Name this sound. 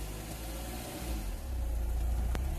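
car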